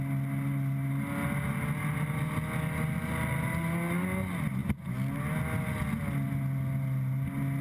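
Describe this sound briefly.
Stand-up jet ski engine running hard under way, with water rushing past the hull; its drone shifts pitch a few times as the throttle changes.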